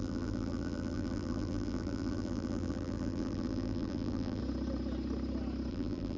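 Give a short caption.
Audi A4 B6's twin-turbocharged four-cylinder engine running steadily.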